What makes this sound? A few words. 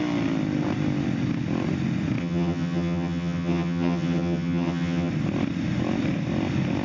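motorcycle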